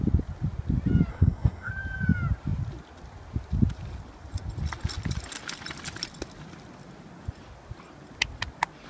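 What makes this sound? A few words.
dog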